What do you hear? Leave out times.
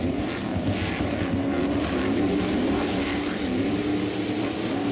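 Speed Energy Formula Off-Road racing trucks running on the circuit, their engines revving up and down again and again as trucks pass one after another.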